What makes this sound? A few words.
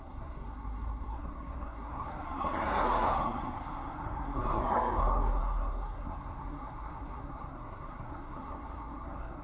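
passing car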